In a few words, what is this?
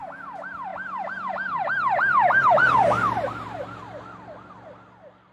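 siren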